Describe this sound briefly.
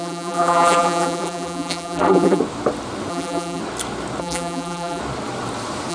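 Wooden chopsticks clicking and knocking against a ceramic plate during a meal.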